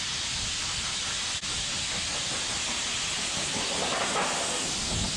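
Compressed-air blow gun hissing steadily as it blows water off freshly painted sheet metal, with a momentary dip about a second in.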